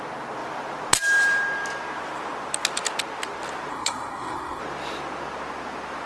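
A 6.35 mm PCP air rifle, a Yeger Korotysh, fires one shot about half a second in: a sharp crack with a steady high tone ringing on for about a second after it. About two seconds later comes a run of quick light clicks and then one sharper click, as the action is worked for the next pellet.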